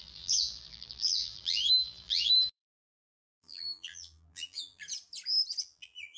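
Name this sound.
magpie-robin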